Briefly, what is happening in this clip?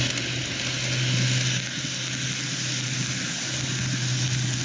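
Two N-gauge model electric trains running on plastic track: a steady rattle of small wheels with quick clicks over the rail joints.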